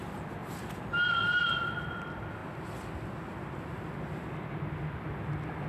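Locomotive horn giving one high, steady blast of about a second and a half, starting about half a second in: the Rp1 'attention' whistle signal. A low engine drone grows louder near the end.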